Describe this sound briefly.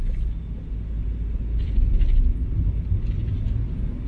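A car driving, heard from inside the cabin as a steady low rumble of engine and road noise.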